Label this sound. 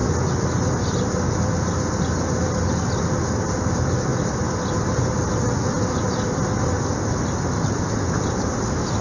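bee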